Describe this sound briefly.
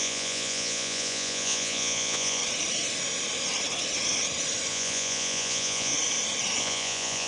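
Gas torch flame hissing steadily while it heats a crucible of scrap copper wire to melting.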